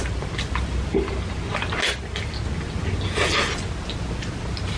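Close-miked eating sounds of a mouthful of creamy fettuccine alfredo: the noodles drawn into the mouth at the start, then wet chewing with a couple of sharp mouth smacks about one and two seconds in.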